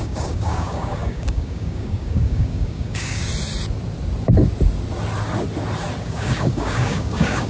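A short hiss from an aerosol can of Sprayway glass cleaner about two and a half seconds in, lasting under a second, followed by a loud knock as the can is set down on the RV roof. Before and after it, a rag rubs on the roof.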